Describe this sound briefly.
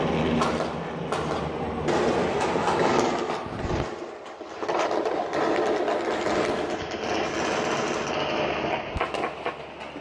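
Helicopter rotor and engine running steadily overhead.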